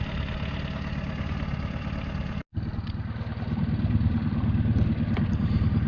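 Storm F18 four-stroke outboard motor, new and being run in, running steadily and quietly at low throttle. After a sudden short break a little before halfway it runs louder, pushing the inflatable boat along.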